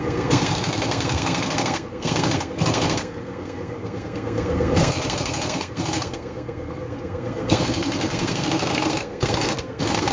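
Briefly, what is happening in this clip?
Impact wrench hammering bolts tight on the engine's flywheel, in a series of short bursts that start and stop again and again.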